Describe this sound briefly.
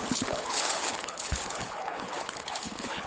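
Footsteps through dry tall grass, with beagles baying faintly in the distance as they run a rabbit.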